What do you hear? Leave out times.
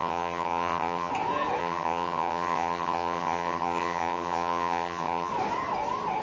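An emergency-vehicle siren in a fast yelp.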